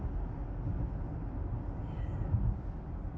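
Steady low road rumble heard inside a moving car's cabin: tyres running on a snow-covered highway, with a short bump about two and a half seconds in.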